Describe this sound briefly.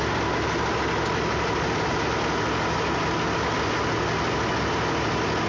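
Heavy machinery engines running steadily: a skid-steer loader working near a parked semi-truck.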